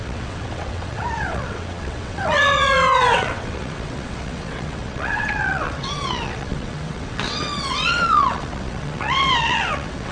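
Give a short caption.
Eighteen-day-old kittens mewing: a string of short, high, rising-and-falling mews, about a dozen in all.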